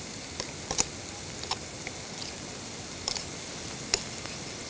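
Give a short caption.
A metal spoon clicking against a glass mixing bowl as raw beef is mixed into its marinade.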